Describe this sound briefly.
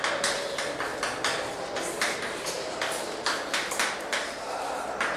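Chalk writing on a chalkboard.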